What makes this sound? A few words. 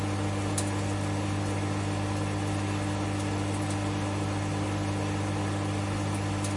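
microwave oven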